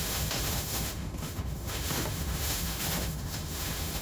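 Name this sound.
plastic bag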